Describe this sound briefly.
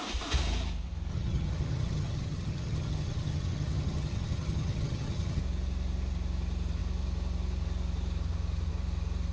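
BMW RT boxer-twin engine started from cold.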